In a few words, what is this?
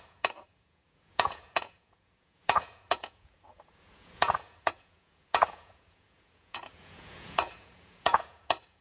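hammer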